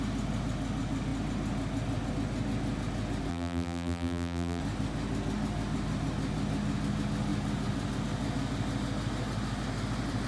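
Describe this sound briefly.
1979 Ford Bronco's engine idling steadily.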